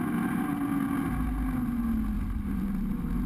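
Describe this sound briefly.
Engine of a rigid inflatable boat running at speed, with water rushing past the hull.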